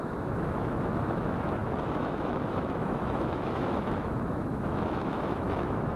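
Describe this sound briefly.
Steady rush of airflow over the small onboard camera's microphone on an RC glider in flight, an even noise with no motor whine in it.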